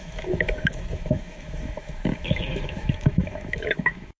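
Sea water sloshing, with scattered short knocks and clicks over a low rumble; it cuts off abruptly near the end.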